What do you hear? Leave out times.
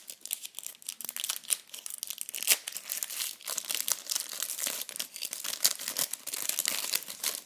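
A foil booster packet of Panini Euro 2012 trading cards being torn open and crinkled by hand: a dense, irregular run of sharp crackles.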